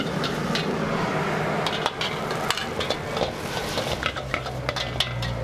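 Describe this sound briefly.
A metal ladle scraping and clanking against a wok as fried rice is stir-fried over a high gas flame, with sizzling throughout.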